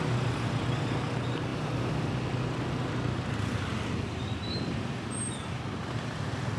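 Road traffic noise: motor vehicles running steadily, with a few faint high chirps partway through.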